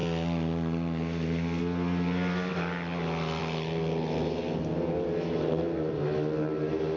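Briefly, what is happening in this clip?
Speedway motorcycle's single-cylinder methanol engine running hard, its revs rising and falling as the bike slides through the turns.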